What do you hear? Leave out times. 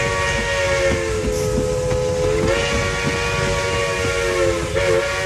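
A steam locomotive's chime whistle sounding one long, unbroken chord over a low rumble and hiss of steam.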